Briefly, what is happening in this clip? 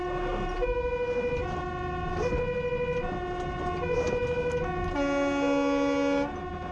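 Fire engine's two-tone siren heard from inside the cab, switching steadily back and forth between a high and a low note.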